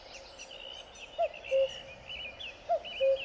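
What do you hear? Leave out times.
A cuckoo calling its two-note cuck-oo.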